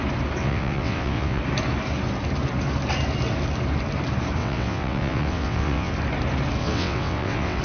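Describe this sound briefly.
Battered chicken deep-frying in a large wok of hot oil: a steady sizzling hiss over the low, steady rumble of the wok's gas burner, with occasional sharp clicks.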